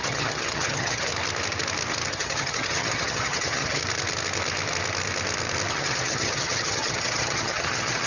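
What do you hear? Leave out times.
Supercharged V8 of a 1957 Chevy-bodied nitro funny car running steadily at low speed: a dense, rough engine sound with no revving and no rise or fall in level.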